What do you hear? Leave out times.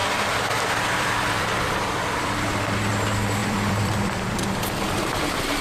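Nissan Frontier PRO-4X pickup's V6 engine driving slowly past on a dirt forest trail.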